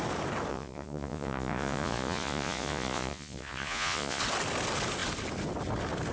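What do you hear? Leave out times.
Wind rushing over the microphone of a camera carried by a skier moving downhill, mixed with the hiss of skis sliding on packed snow.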